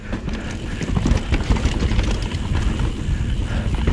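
Mountain bike descending a rough dirt trail: tyres rumbling over the ground with wind noise on the action camera's microphone, and a busy, irregular clatter of chain and frame knocks.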